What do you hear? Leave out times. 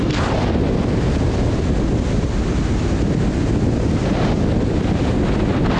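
Motorcycle engine at a steady cruise with wind rushing over the microphone.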